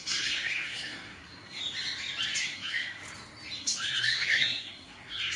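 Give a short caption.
Cockatiels in an aviary cage calling: many short, overlapping chirps and squawks coming in runs.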